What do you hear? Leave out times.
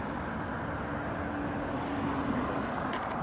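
Grade-crossing warning bell ringing in a steady repeating pattern as a train's last cars rumble past.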